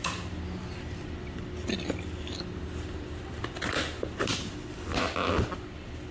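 Food containers being handled: a few sharp clicks and a short crinkly rustle, a little after halfway, over a quiet room.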